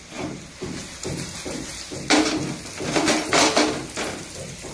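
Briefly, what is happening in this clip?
Irregular knocks and clatter from a pan of brinjal slices frying on a gas stove, over a faint frying sizzle.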